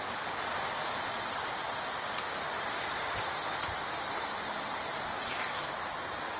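Steady hiss of storm wind through trees and leaves, with a few faint, short high chirps.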